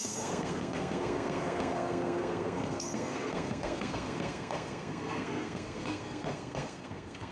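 A yellow electric multiple unit, Okayama depot set A14, rolls past close by with its wheels clacking over the rail joints. There are two brief high squeaks, about half a second and two and a half seconds in, and the sound fades toward the end as the last car passes.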